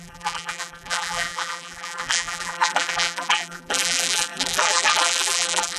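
Small product packaging being handled and unpacked: scattered light clicks and rustles of plastic and cardboard, turning into a thicker run of crinkling during the last two seconds.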